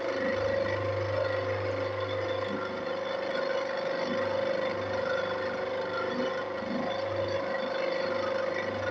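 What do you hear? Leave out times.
Homemade saw-chain sharpener, a 300 W electric motor spinning a thin 4 mm grinding wheel, running with a steady whine.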